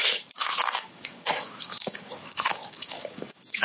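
Crunchy snack being bitten and chewed close to the microphone: a loud crunch at the start, a run of irregular crunchy chews, then another loud crunch just before the end.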